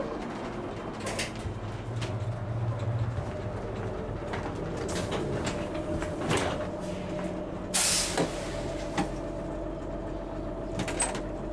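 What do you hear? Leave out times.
Leyland O.680 six-cylinder diesel engine of a Leyland Leopard bus running steadily, heard from inside the bus.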